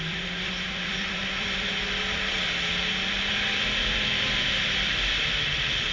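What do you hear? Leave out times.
Snowmobile engine running under way, its pitch rising and falling with the throttle under a strong hiss.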